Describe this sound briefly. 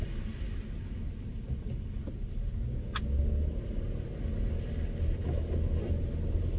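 A car driving on a snow-covered road: a steady low rumble of engine and tyres.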